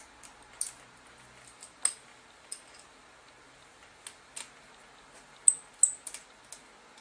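Small, sharp metallic clicks and ticks at irregular intervals: a small screwdriver working the tiny screws that hold the loading motor in a camcorder tape deck's metal chassis. The two loudest clicks come close together about five and a half seconds in.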